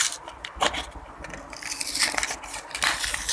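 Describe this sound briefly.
Paper-card and plastic blister packaging of a microSD card being torn open by hand.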